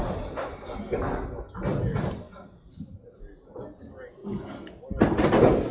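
Candlepin bowling alley sounds: knocks and clatter, fitting a returning ball rolling back along the return track and knocking into the rack, over background voices. A man's voice comes in near the end.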